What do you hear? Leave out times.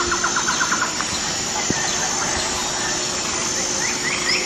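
Songbirds singing.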